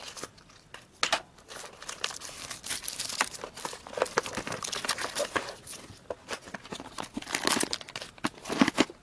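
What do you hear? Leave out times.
Cardboard packaging of a smartphone box being unpacked by hand: trays and inserts sliding and tapping, paper and plastic wrappers crinkling and rustling, with scattered light clicks and knocks as items are set down.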